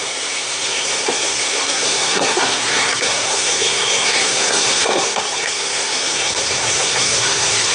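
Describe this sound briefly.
A steady hiss that grows slowly louder, with a few light clicks and knocks from the plastic housing of a small chainsaw as it is handled and reassembled.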